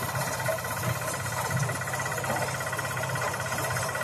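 Engine-driven mini corn-shelling machine running steadily, with a constant hum and a fast even pulsing from its motor.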